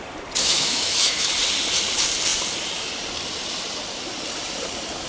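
Food sizzling as it goes into a hot pot: a loud hiss that starts suddenly about half a second in, then slowly dies down.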